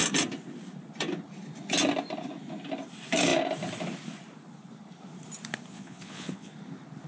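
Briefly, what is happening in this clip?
Old kerosene lantern being opened by hand: its metal frame, hinged top and glass globe clink and scrape, with several sharp clicks.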